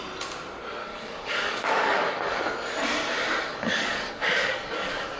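Gym sounds: a single sharp metal clank with a short ring about one and a half seconds in, and short, sharp breaths several times as a lifter readies himself at the barbell.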